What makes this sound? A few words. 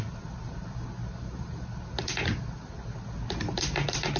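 fan button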